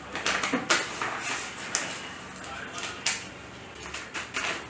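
A run of short, irregular rustles and clicks of small things being handled in a small room.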